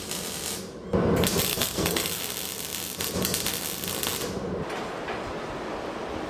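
Electric arc welding on steel: the arc's crackling hiss runs for about a second, breaks off briefly, then strikes again and runs for about three and a half seconds before stopping.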